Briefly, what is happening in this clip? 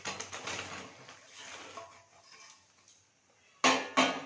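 Soaked, cracked jujubes tipped from a bowl into a steel kadai of hot jaggery syrup.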